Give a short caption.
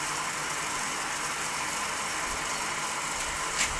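Steady background noise.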